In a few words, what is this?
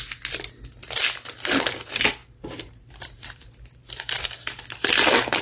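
card pack wrapper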